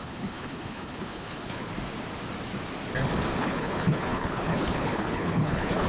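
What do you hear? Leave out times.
Hurricane wind and heavy rain.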